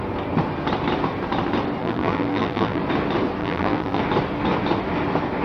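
Sheet-feeding paper bag tube forming machine running: a steady mechanical clatter of rapid, irregular ticks over a faint steady tone.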